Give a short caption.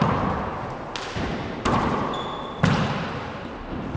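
A four-wall handball rally.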